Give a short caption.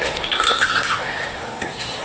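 Crumpled paper tissue rustling and crinkling as it wipes ink off a steel dip-pen nib.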